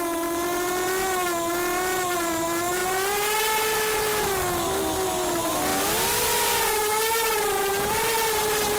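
Brushless motors of an ImmersionRC Vortex 285 racing quadcopter whining in flight, the pitch rising and falling continuously with the throttle, with a dip about five and a half seconds in.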